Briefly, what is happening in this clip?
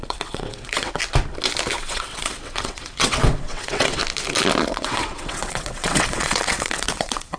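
Black plastic wrapping on a cardboard box being slit with a craft knife and peeled back, crinkling and tearing in irregular bursts.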